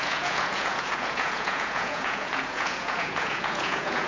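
Audience applauding, the clapping thinning out towards the end.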